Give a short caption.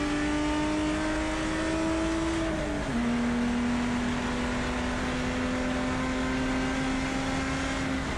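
Mercedes C300 race car's engine heard from inside the cabin, pulling hard at full throttle.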